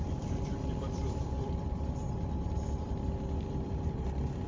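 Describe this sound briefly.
Car cabin noise while riding in slow traffic: a steady low road and engine rumble with a faint steady hum over it.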